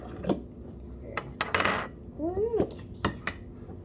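Metal screw-on lid of a glass jar being worked and taken off: a few clinks of metal on glass and a loud scraping rasp just under two seconds in.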